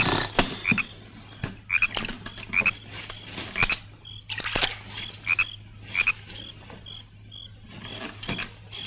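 Frogs croaking in short repeated calls, roughly one a second, with a thin high chirp repeating steadily over a low hum.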